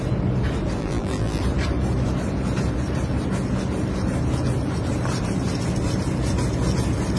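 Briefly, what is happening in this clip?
A steady low engine hum, with intermittent scraping and rubbing as a thin metal strip is worked along a metal pipe.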